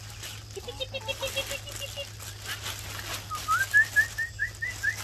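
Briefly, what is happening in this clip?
Chickens clucking and squawking.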